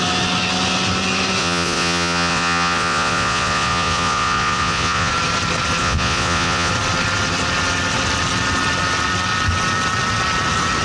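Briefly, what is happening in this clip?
Onboard sound of a motorcycle riding at speed: the engine runs at steady high revs under a constant rush of wind.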